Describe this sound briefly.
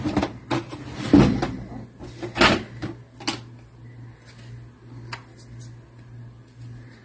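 Objects being handled off camera.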